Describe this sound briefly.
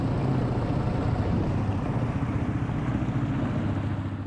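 Small fishing boat's motor running steadily as the boat moves across the water.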